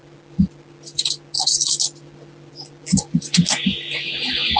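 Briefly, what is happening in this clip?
Paper pages of a photobook being turned by hand: soft rustles and slides with a few light knocks.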